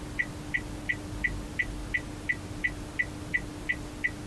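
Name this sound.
turn signal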